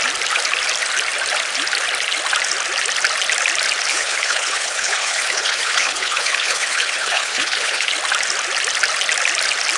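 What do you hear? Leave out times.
Aquarium air bubbles rising and bubbling steadily through water: a dense, even stream of many small bubble pops with short rising blips, unchanging throughout.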